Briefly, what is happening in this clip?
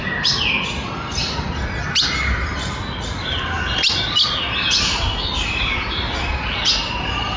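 Caged female Colombian azulão (grosbeak) calling: sharp, short chip notes at irregular intervals, several of them loud, with softer warbled singing notes between them.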